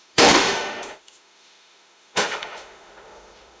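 Two gunshots about two seconds apart, the first louder, each dying away over a second or so.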